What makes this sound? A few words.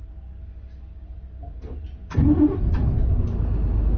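bus engine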